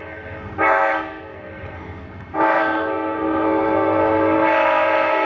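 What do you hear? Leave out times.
Horn of an Amtrak GE Genesis diesel locomotive leaving a station, sounded long, long, short, long: the standard grade-crossing signal.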